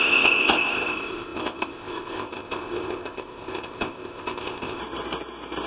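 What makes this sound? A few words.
vaporizer bag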